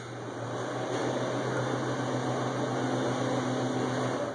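A steady low mechanical hum, like an indoor appliance or fan running, easing off briefly near the end.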